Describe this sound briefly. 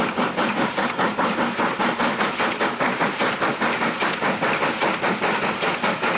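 Steam locomotive hauling a passenger train.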